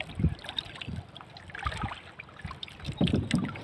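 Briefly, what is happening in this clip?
Water lapping and slapping against the hull of a small wooden outrigger canoe, with irregular knocks on the wood as a handline is hauled in by hand.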